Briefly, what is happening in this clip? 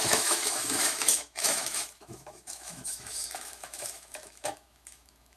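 Plastic bags of small parts crinkling and rustling as they are handled and rummaged through in a cardboard box.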